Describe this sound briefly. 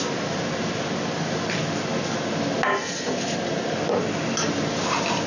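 Handling clatter at a cheese press.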